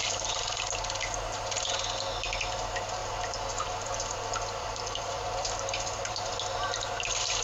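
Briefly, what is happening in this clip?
Male narcissus flycatcher bathing in shallow water.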